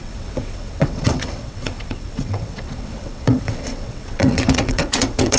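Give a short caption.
Washing machine door seal and its clamp band being worked into the groove by hand and with a flathead screwdriver: faint scraping and scattered clicks.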